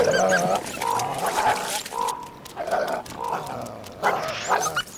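Wild canids calling: a series of short, wavering whines and yelps with growling undertones.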